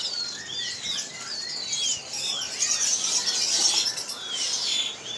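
Many caged songbirds chirping and whistling at once: a dense, overlapping chorus of short, high calls that sweep up and down in pitch.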